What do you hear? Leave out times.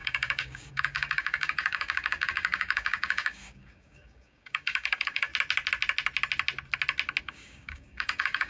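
NovelKey Cream linear mechanical keyboard switches being pressed rapidly through keycaps in a bare plate.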